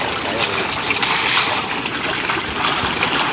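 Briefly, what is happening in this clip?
A dense crowd of fish, golden common carp among them, thrashing at the surface of a pond in a feeding frenzy.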